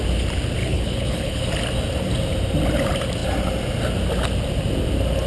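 Steady low rumble and hiss of a riverbank, with a few faint clicks and rustles as a landed fish is worked off the lure by hand.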